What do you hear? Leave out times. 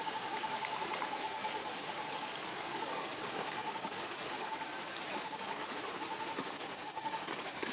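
Outdoor insect chorus.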